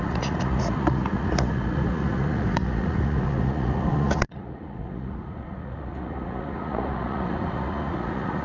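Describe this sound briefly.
Steady engine drone heard inside a totally enclosed lifeboat.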